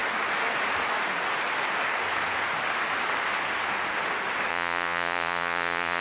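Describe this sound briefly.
Large concert-hall audience applauding.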